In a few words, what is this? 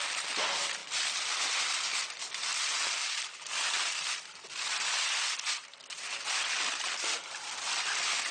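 plastic bag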